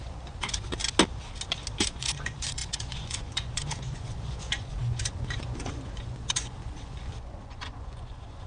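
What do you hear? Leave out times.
Gloved hands handling engine parts in a BMW M54 engine bay: a run of irregular clicks and clinks.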